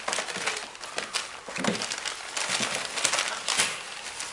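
Newspaper bedding crinkling and rustling in irregular crackly bursts as Goldendoodle puppies shift about on it.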